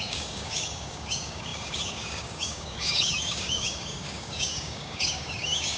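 Birds chirping again and again, busier from about two and a half seconds in, over a steady low outdoor rumble.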